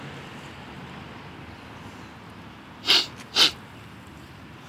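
A person taking two sharp, loud breaths through the nose about half a second apart, close to the microphone, as when sniffing at something held to the face.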